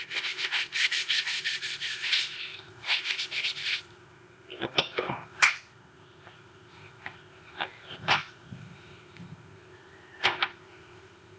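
Sandpaper rubbed quickly back and forth by hand on a wooden knife handle, fine-grit (220) finish sanding, for about four and a half seconds. Then a few scattered light knocks and handling sounds over a faint steady hum.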